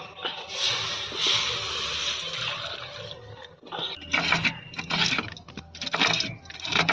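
A metal karai of just-heated water handled on a wood-fired clay stove: a steady hiss for a few seconds, then a run of sharp metal knocks and scrapes as the pan and utensils are moved and set down.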